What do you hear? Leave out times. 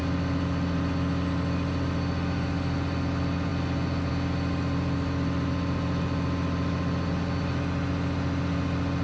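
Heavy diesel engine of the tile-plowing machine running at steady high revs.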